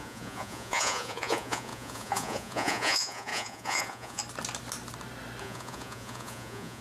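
Small steel lathe parts clinking and rattling against a glass jar: a run of sharp clinks for about four seconds, starting about half a second in, then only a low steady hum.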